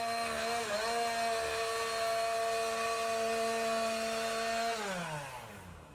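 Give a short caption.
Two-stroke chainsaw held at full throttle while cutting an overhead branch.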